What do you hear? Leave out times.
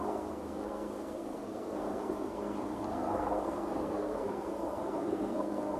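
Steady low drone with a constant hum underneath, unbroken throughout; no distinct call stands out from it.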